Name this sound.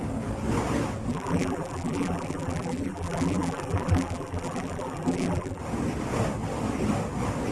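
fire poi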